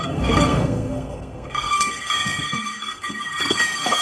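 Metallic clinking and ringing: several high tones ring out briefly at the start, then sound again and ring on steadily from just under two seconds in.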